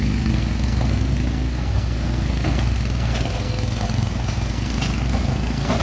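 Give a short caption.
Kobelco SK200 hydraulic excavator's diesel engine running steadily as the machine tracks and swings.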